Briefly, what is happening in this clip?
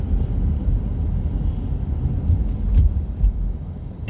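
Steady low rumble of vehicle engines and road noise, heard from inside a car following a semi-truck slowly through a roundabout, with a few faint clicks in the later part.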